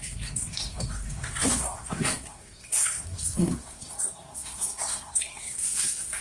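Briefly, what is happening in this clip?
Native pigs chewing and crunching a pile of fresh greens and leaves, with many short wet crackles.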